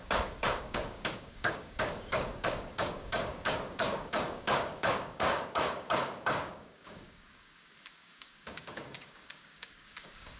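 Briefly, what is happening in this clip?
Hammer nailing down metal roof cladding.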